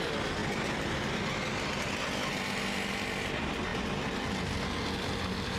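Steady engine and road noise of a vehicle driving in city traffic, with a small, high-revving engine running throughout.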